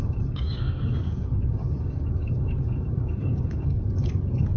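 Car driving along a dirt road, heard from inside the cabin: a steady low rumble of engine and tyres, with a few faint ticks.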